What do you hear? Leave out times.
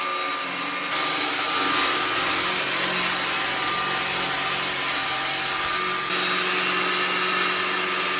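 iRobot Roomba s9+ robot vacuum running: a steady suction hum with a thin high whine.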